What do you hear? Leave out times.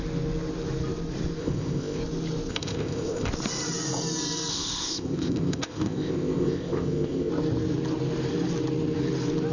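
A small boat's outboard motor running steadily at one pitch.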